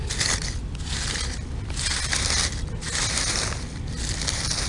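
Footsteps crunching through dry cut stalks and leaf litter, about one step a second, five steps in all.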